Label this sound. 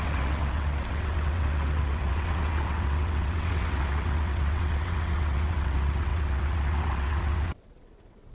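vehicle engine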